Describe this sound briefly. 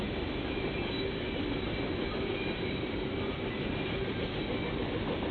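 Freight cars of a CSX train rolling past: a steady rumble and clatter of steel wheels on the rails, with a thin steady squeal from the wheels.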